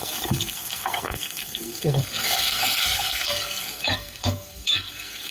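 Onion-tomato masala sizzling in a stainless steel pot while a steel ladle stirs it, scraping around the pot, with three loud sharp knocks of the ladle against the pot in the second half.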